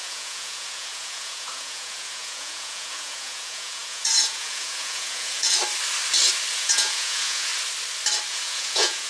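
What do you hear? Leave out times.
Sour leaves frying in mustard oil in a large aluminium wok, with a steady sizzle.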